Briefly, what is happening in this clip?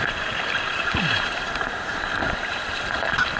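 River whitewater splashing and gurgling against a camera held at the waterline, with a constant rush of water.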